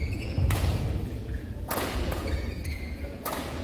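Badminton rally: rackets strike the shuttlecock three times, about a second and a half apart, with short shoe squeaks and foot thuds on the court floor.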